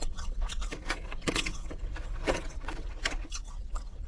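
Close-miked chewing of McDonald's chicken nuggets and fries: a quick run of small crunches and wet mouth clicks.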